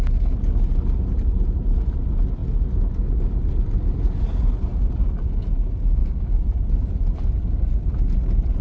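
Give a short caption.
Steady low rumble of a car driving over a gravel road, heard from inside the cabin.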